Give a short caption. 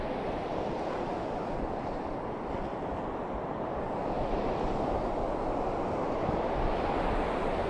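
Shallow ocean surf washing over wet sand, with wind rushing on the microphone.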